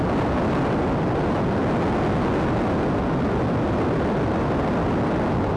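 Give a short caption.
Loud, steady rush of wind and flight noise picked up by an action camera riding on an EasyStar RC model plane in flight, an even noise with no distinct motor whine or changes.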